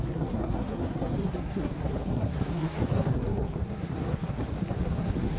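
A boat's motor running steadily under way, giving a constant low hum, with wind buffeting the microphone.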